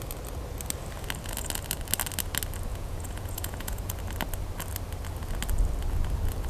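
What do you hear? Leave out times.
Small, freshly lit campfire of birch bark and twigs crackling, with many quick, irregular pops.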